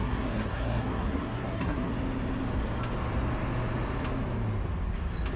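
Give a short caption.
Delivery step van's diesel engine running under way in the cab.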